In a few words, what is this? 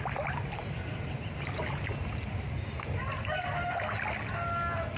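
rooster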